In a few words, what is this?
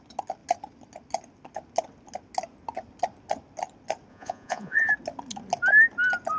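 horse hooves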